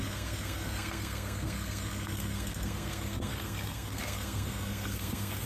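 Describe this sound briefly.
Wombok and choy sum leaves sizzling in a hot wok as they are tipped in, over a steady low hum.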